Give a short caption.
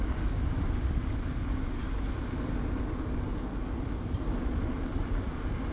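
Wind buffeting the microphone and tyre noise from a bicycle ridden on a city street: a steady low rumble.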